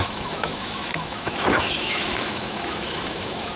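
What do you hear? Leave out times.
Forest insects keep up a steady high whine. A few sharp snaps and rustles of twigs and dry bamboo litter come through it.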